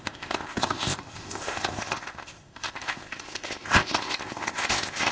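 Plastic vacuum storage bag crinkling as it is pulled out of its box and unfolded, with a brief lull about halfway.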